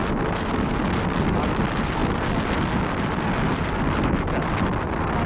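Strong wind buffeting the microphone: a loud, steady rush and rumble with no letup.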